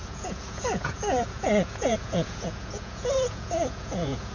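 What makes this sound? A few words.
dog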